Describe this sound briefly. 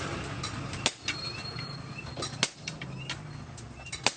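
Hand hammer striking red-hot steel on a small post anvil while forging a cleaver blade.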